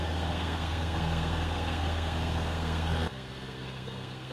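Cessna 172M's four-cylinder Lycoming O-320 engine and propeller at full power on the takeoff roll, a loud, steady drone heard from inside the cabin. About three seconds in it drops suddenly to a quieter drone.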